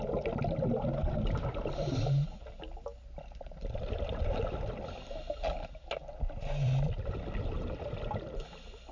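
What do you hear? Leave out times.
Scuba regulator breathing heard underwater.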